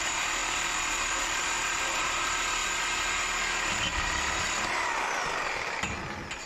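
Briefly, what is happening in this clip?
A handheld power tool running steadily under load.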